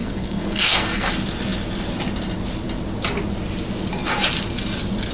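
Corn-flour arepas sizzling steadily on a hot oiled griddle while a silicone spatula flips them. Three short noises of the spatula and arepas on the pan stand out over the sizzle, the loudest about a second in, then near three seconds and again near four and a half.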